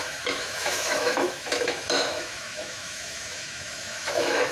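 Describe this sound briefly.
A metal spoon stirring beef pieces into onion-tomato masala in a pressure cooker, with scrapes and sharp clinks against the pot over a faint sizzle.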